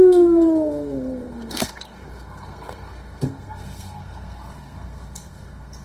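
A single long vocal call, falling steadily in pitch over about two seconds, cut off by a sharp click; a softer knock about a second and a half later.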